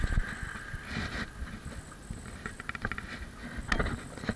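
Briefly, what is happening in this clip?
Mountain bike rolling over a rough, potholed dirt road, rattling and knocking over the bumps.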